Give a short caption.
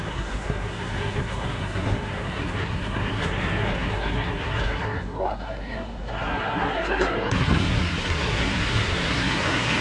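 Motorboat engine running steadily under way, with wind buffeting the microphone and water rushing past the hull.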